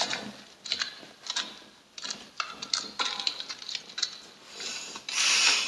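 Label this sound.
taps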